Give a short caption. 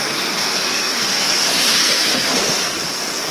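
Small sea waves breaking and washing up a shallow sandy shore.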